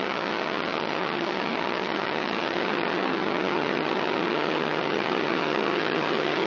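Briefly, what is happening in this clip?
Ford 7710 tractor's diesel engine running steadily under load while ploughing heavy soil.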